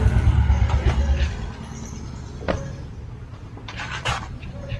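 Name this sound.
engine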